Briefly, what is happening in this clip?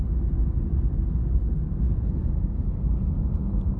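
Car driving along a highway, heard from inside the cabin: a steady low rumble of engine and road noise.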